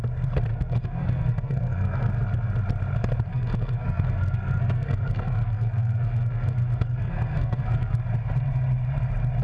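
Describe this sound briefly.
Arctic Cat Wildcat Sport side-by-side's engine running steadily while driving, its pitch wavering a little with the throttle, with scattered knocks and clatter of the machine jolting over rough, rutted ground.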